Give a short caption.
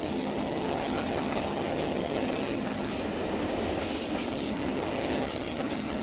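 A 060-DA (LDE2100) diesel-electric locomotive with a Sulzer 12LDA28 engine approaches, getting steadily louder.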